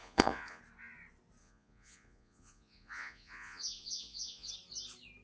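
A sharp knock of a stone roller set down on a stone grinding slab about half a second in, the loudest sound. Crows cawing twice around three seconds in, followed by a quick run of about six high chirps from a bird.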